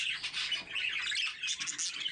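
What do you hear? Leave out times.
Several budgerigars chattering and squawking in a cage.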